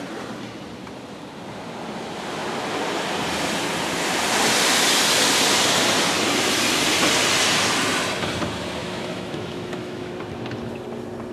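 Automatic car wash spray hitting the car, heard from inside the cabin: a rushing hiss that swells as the spray passes over, peaks in the middle and fades away. This may be the wash's final spot-free rinse.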